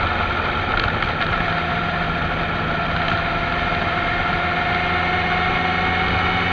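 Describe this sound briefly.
Engine of the camera's own road vehicle running steadily on the move, its whining note slowly rising and falling over road noise.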